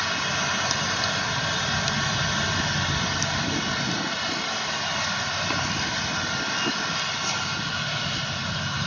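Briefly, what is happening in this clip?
Claas Lexion combine harvester running steadily under load while threshing rapeseed: a continuous drone of its diesel engine and threshing machinery, with several steady tones held throughout.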